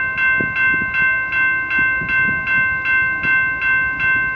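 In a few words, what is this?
crossing bell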